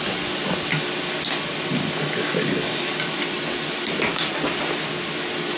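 A few light clicks and taps from a soy sauce bottle being uncapped and a small plastic measuring cup being handled as the sauce is poured, over a steady background hiss.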